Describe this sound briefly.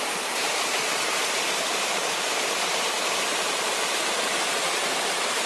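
Mountain stream water rushing and splashing over rocks in a small waterfall cascade.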